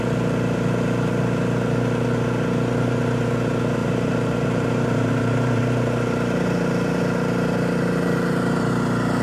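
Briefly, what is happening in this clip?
An engine running steadily at an even speed.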